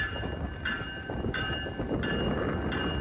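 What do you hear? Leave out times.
Amtrak Siemens ACS-64 electric locomotive moving slowly past at close range.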